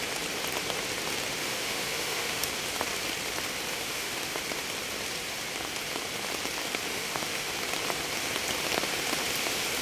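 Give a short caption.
Steady rain falling on a surface, with individual drops ticking through the hiss.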